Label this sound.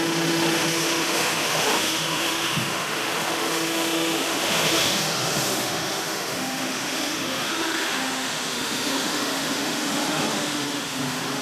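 machine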